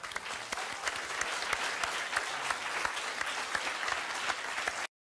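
Audience applauding: dense, steady clapping that cuts off abruptly near the end.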